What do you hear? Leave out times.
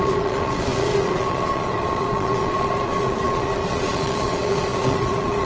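Steady hum of running factory machinery.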